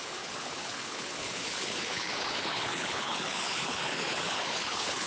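Steady rushing of flowing water, an even hiss with no rhythm or pitch.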